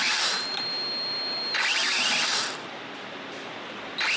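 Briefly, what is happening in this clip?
Cordless drill run in short bursts.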